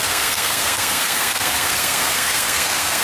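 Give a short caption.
Steady rain falling, an even hiss with scattered light drop ticks.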